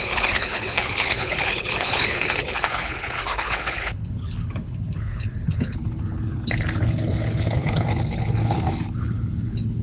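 Small backpacking stove on a butane/propane canister, its burner hissing steadily under a metal mug. About four seconds in the hiss stops and a low steady hum is left, with hot water being poured from the mug into an AeroPress.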